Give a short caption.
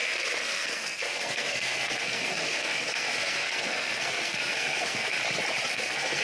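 Water running steadily from a hose and splashing into a drum.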